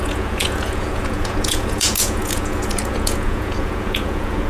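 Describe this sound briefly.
Close-up eating sounds of crab legs: irregular sharp cracks and snaps of the shells being broken apart by hand, with crunching and chewing of the meat.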